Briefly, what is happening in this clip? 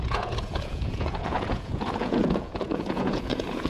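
Mountain bike descending rocky, rooty dirt singletrack: tyres rumbling and crunching over the ground, with constant clattering and rattling from the bike as it hits rocks and roots. Wind buffets the camera's microphone throughout.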